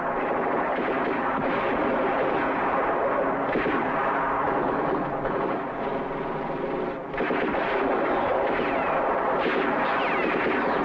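Battle-scene gunfire from a war film soundtrack: sustained machine-gun and rifle fire, dense and continuous, with a brief lull about seven seconds in.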